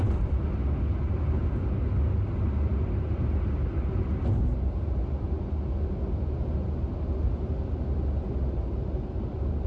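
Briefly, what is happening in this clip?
Steady low rumble of tyres and road noise from a car driving at freeway speed.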